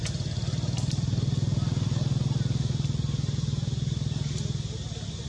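A motor vehicle's engine passing by: a low, pulsing drone that grows louder to a peak in the middle and then fades away.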